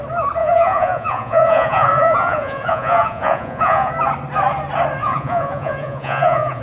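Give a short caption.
A pack of hounds baying and yelping without pause, many dogs' voices overlapping.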